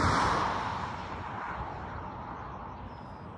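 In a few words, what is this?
traffic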